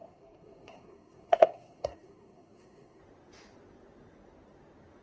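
A few short, sharp clicks and knocks of plastic mixing cups being handled and set down on the table, the loudest just under one and a half seconds in with a second one about half a second later, over a quiet room.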